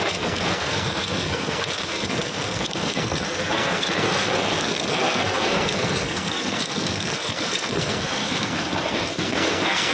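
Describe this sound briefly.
Bakery machinery running: a steady, dense hiss-like clatter with no clear rhythm.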